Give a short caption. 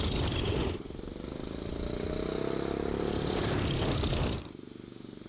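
Fuel-injected Predator 420cc single-cylinder engine on a drift trike accelerating at full throttle, running naturally aspirated with the turbo's charge pipe off.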